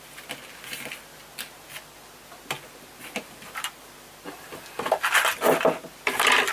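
Small sewing items being handled on a tabletop: scattered light clicks and taps, then a busier clatter and rustle from about four and a half seconds in as a hand reaches across and rummages among the things on the table.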